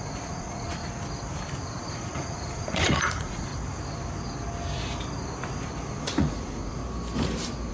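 Crickets chirping steadily and faintly in the background. About two and a half seconds in there is a sharp double click, and a few soft knocks follow near the end.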